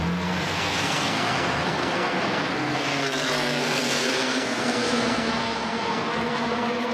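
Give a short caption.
Several historic racing cars driving up a race track straight one after another, their engines revving, with overlapping engine notes rising and falling in pitch as they pass.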